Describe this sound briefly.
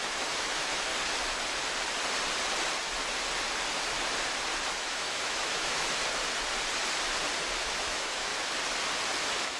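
Apa Spânzurată waterfall rushing: a loud, steady hiss of falling water with no other sound over it.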